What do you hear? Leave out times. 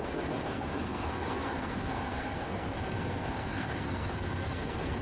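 Freight train of loaded-or-empty coal gondola cars rolling past at close range: a loud, steady rumble of steel wheels running on the rails.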